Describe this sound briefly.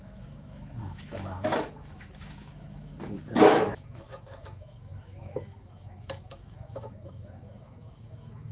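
Crickets chirping steadily in a continuous high trill, with a few sharp clicks and knocks of metal parts being handled on a workbench.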